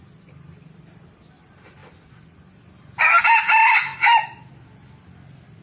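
A young red junglefowl F1 hybrid rooster crowing once, about three seconds in. It is a short crow of about a second, broken into a few quick pieces and ending with a clipped final note.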